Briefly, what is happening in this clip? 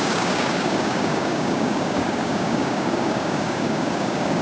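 Heavy ocean surf breaking on the shore: a steady, loud rush of waves.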